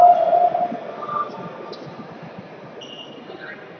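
A person's loud, drawn-out call that fades out about a second in, followed by the low hubbub of a crowded sports hall.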